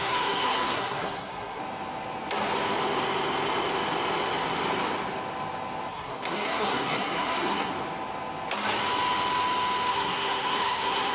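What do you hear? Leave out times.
Ernault Somua Cholet 550 lathe running with a steady whine.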